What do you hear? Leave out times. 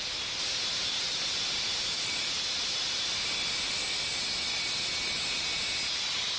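Angle grinder running with its disc grinding the metal strip on a microwave magnetron's ceramic terminal plug.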